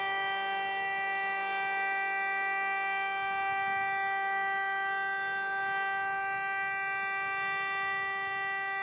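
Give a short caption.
VEM DS977 electric motor siren sounding a steady, level tone at full speed, the continuous test signal of a siren test.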